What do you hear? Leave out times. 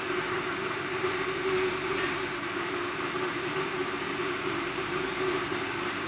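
Package-type steam boiler plant running: a steady mechanical drone with a constant hum underneath.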